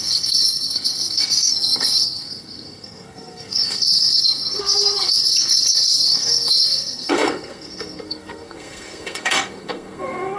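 Steady high trilling of insects, broken briefly about two and a half seconds in, with a knock about seven seconds in and a sharp click near the end as a large aluminium pot is set on a gas stove.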